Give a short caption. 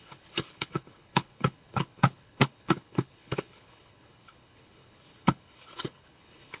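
Wooden puzzle box with tilt latches being tilted and turned in the hands: a string of irregular small clicks and light wooden knocks.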